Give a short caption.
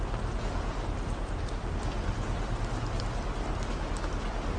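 Steady rain falling, a constant hiss dotted with many small drop ticks.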